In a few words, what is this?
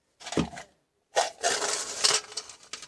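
small parts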